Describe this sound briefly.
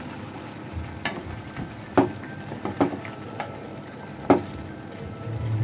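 Mashed bottle gourd sizzling in a pan as tomato purée is stirred in.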